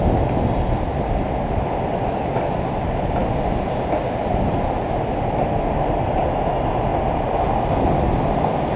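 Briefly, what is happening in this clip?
Wind buffeting a camera's microphone hung high on a crane's hook block: a steady rumble with irregular gusty swells, and a faint steady tone above it.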